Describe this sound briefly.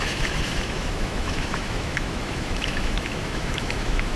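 A hooked Chinook salmon thrashing and splashing in shallow water at the bank.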